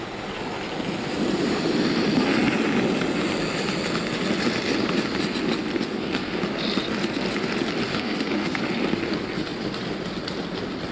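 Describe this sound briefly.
Model trains running on the layout's track, a rattling clickety-clack of wheels over the rails.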